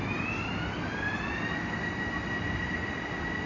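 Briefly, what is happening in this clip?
Metro-North electric multiple-unit commuter train running, with a steady rumble under a whine of several tones from its traction motors.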